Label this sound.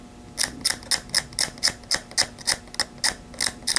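ticking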